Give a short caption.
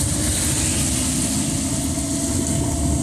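A car driving on a wet street, heard from inside the cabin: a steady engine and road rumble, with the engine note slowly rising and falling and tyre hiss from the wet road that swells at times.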